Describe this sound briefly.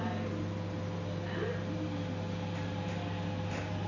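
Steady low mechanical hum of vehicles, with a few faint gliding tones over it.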